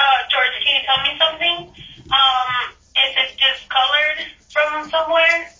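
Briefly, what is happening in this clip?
Speech heard over a telephone line from a recorded call being played back, the voices thin and narrow.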